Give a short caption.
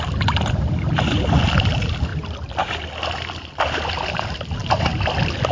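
Water sloshing and splashing from a man wading through shallow, muddy water while moving a bamboo-poled lift net.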